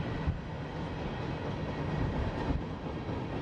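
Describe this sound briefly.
Freight train cars, covered hoppers and tank cars, rolling past: the steady noise of steel wheels on the rails.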